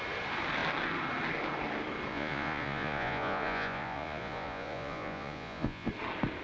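Steady jet noise of an RF-4E Phantom in flight, with a thin high whine running over it. A few short knocks come near the end.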